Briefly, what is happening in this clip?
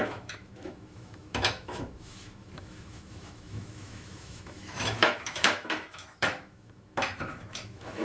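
Pipe wrench and flat wrecking bar clanking and scraping against an old bathtub drain flange and the steel tub as the wrench turns the bar to unscrew the flange. The sound comes in irregular clusters of sharp metal knocks, with quieter gaps between.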